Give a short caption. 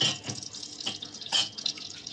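Hot oil crackling and sizzling in a kadai as freshly added oil heats up with the leftovers from frying shrimp.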